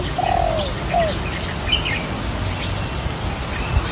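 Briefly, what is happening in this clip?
Birds calling outdoors.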